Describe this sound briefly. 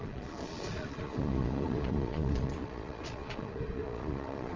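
Passenger coach of an Indian Railways express train rolling along the track.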